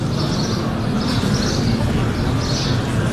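Dense crowd of many voices murmuring together in a large reverberant hall, a steady hubbub with no single voice standing out. Short high chirps recur about once a second above it.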